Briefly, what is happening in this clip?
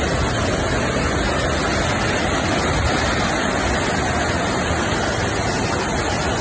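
Muddy floodwater of a swollen river rushing past, a steady, unbroken noise.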